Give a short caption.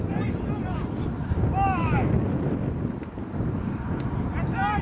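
Wind buffeting the microphone in a steady low rumble.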